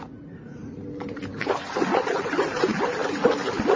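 Water splashing and sloshing as a hand scrubs a muddy plastic toy mask in water, starting about one and a half seconds in and getting louder. Before that, a few light knocks of plastic toys in a plastic basket.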